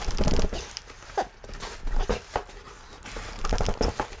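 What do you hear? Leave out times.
A large cardboard monitor box being gripped, tipped and set down, with cardboard scraping and rustling and heavy thuds.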